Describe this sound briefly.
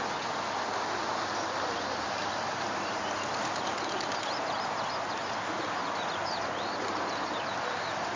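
Steady outdoor background noise with faint, scattered bird calls.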